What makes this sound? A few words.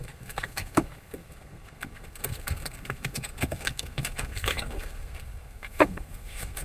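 fishing line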